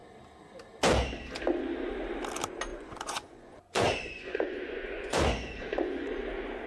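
Three shots from a straight-pull rifle in .300 Magnum, the first about half a second in and two more about a second and a half apart past the middle, each a sharp crack that rings on in the reverberation of the indoor range. Lighter clicks fall between the first two shots.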